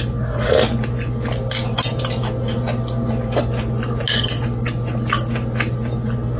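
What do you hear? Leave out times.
A person chewing and eating sayur asem (tamarind vegetable soup) from a bowl with a spoon, with scattered light clicks of the spoon on the bowl and a few louder short mouth and dish sounds, over a steady low hum.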